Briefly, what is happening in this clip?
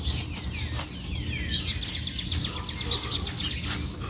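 Songbirds chirping and singing, many short gliding calls, over a steady low outdoor rumble.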